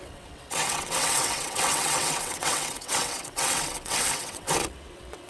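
Cordless power driver with a 10 mm socket running a ground bolt back into the vehicle body, for about four seconds with a few brief breaks.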